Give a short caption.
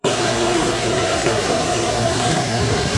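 Motor scooter riding slowly, its engine running with a steady high whine over a low rumble, with wind buffeting the microphone.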